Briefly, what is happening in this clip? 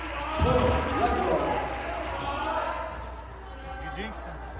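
Volleyball rally in a gym: a ball striking hands and the hardwood floor, with players' and spectators' shouts echoing around the hall.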